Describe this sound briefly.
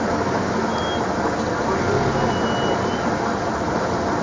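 Level crossing warning alarms sounding continuously while the barriers are down, at their loud day-mode volume.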